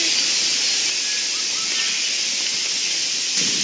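Steady high hiss of outdoor ambience, with a few faint brief chirps.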